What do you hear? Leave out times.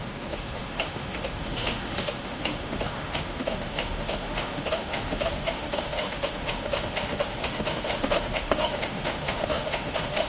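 Homemade Stirling engine running, with a rapid, even clicking from each turn of its mechanism over a steady hum; it grows louder as it runs.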